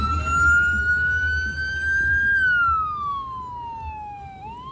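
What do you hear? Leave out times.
Emergency vehicle siren wailing.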